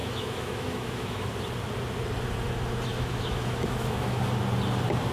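A colony of honeybees buzzing in a steady hum around an opened hive, growing slightly louder, with two light clicks in the second half.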